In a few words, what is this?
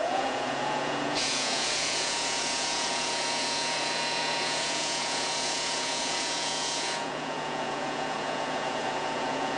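disc sander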